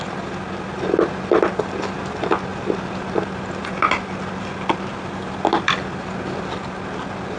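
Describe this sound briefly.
A person chewing pieces of baked clay: irregular sharp crunches, sometimes several in quick succession, with short quiet pauses between bites.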